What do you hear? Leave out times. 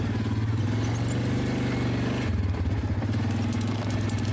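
Quad bike (ATV) engine running hard under load, heard close from a camera mounted on the machine, its revs rising and falling with the throttle, with several brief lifts off the gas.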